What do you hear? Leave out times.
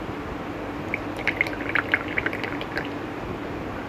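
Tea trickling and dripping from the spout of a small 90 ml Bizen clay teapot into a stoneware pitcher, in two spells of splashing drips.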